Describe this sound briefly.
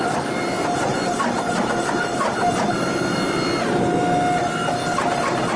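Hydraulic forging press running with a steady whine while its flat dies squeeze a hot steel billet, with faint scattered clicks.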